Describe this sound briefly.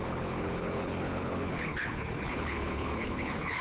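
Honda 200cc single-cylinder four-stroke kart engine heard from the driver's seat of a Rimo Evo 5 kart. Its pitch rises and falls as it accelerates out of corners and eases off into them, with short tyre screeches in the turns.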